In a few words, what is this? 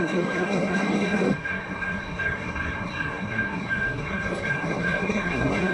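train bell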